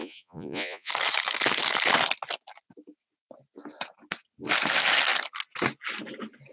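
Foil trading-card pack wrappers being torn open and crinkled by hand, in three crackling bursts of about a second each, with small clicks and rustles between.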